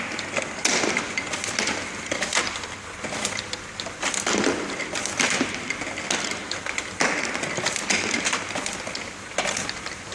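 Automatic labeling machine for small plastic super glue bottles running, with a continuous mechanical noise and sharp clicks and clacks about twice a second, irregularly spaced.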